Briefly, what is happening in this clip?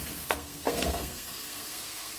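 Metal slotted spoon scraping and clinking against a metal karahi while stirring chicken in masala frying over the steady sizzle of oil.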